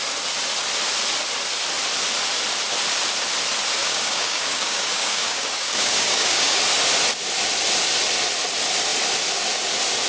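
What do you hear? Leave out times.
Waterfalls falling and splashing onto rock and into a pool: a steady rushing of water that changes tone abruptly a few times as the falls change.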